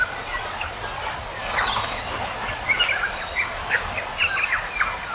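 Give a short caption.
Birds singing and calling.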